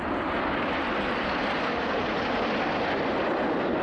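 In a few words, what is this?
jet aircraft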